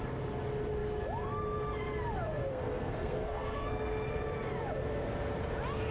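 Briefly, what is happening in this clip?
Vekoma suspended looping coaster train climbing the lift hill, with a steady hum over a low rumble.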